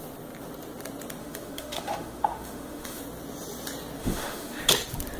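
Glass jar of sweet relish being handled and twisted at its stuck cap: a few light, scattered clicks and taps, with one sharper click about five seconds in.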